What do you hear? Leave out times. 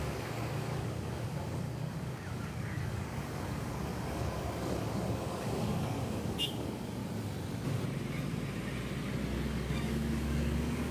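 Road traffic: heavy trucks and motorcycles passing close by, with a steady low engine rumble throughout.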